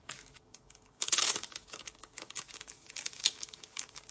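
Packaging of a vinyl record being torn open and crinkled: a loud tearing rip about a second in, then a run of irregular crackles as the wrapping is handled.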